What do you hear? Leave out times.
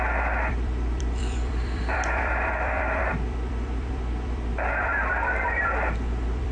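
VARA HF modem sending repeated connect requests over an HF radio: a long burst of data tones.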